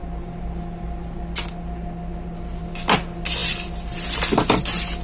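Two sharp clicks, the second louder, then a couple of seconds of rustling as a grosgrain ribbon bow is handled and shaped by hand.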